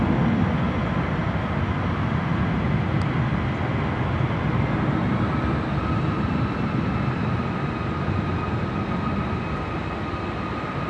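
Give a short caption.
Rear-mounted turbofan engines of a Bombardier CRJ regional jet running as it rolls out and taxis after landing.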